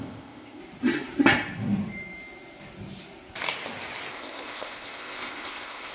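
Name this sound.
frying food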